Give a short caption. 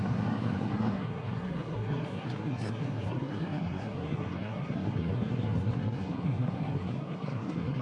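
Steady road and engine noise inside a moving car's cabin: a low hum under an even hiss.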